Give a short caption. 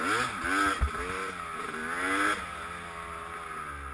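Dirt bike engine revving up and down again and again as it is ridden hard, pitch climbing and dropping with throttle and gear changes. Wind rumble on the helmet camera, with a few sharp knocks from bumps.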